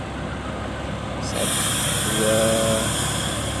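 Agra Mas coach's diesel engine running as the bus drives past, with a loud hiss coming in about one and a half seconds in and a short pitched sound near the middle.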